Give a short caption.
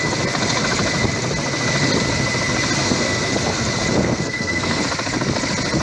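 Firefighting helicopter with a coaxial-rotor Kamov build hovering low over the sea to fill its slung water bucket: steady rotor and turbine noise with a thin, steady high whine.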